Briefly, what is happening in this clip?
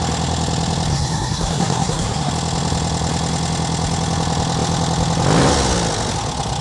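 Air-cooled VW Beetle flat-four engine idling while its ignition timing and carburetor idle are being set on a newly fitted SVDA distributor.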